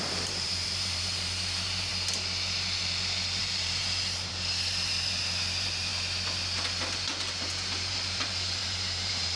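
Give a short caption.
Car engine idling steadily under a constant high hiss.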